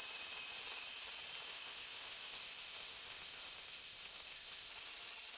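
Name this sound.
cricket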